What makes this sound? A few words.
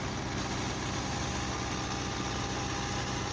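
tractor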